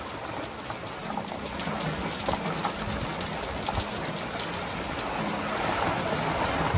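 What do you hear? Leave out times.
Steady rain falling during a thunderstorm.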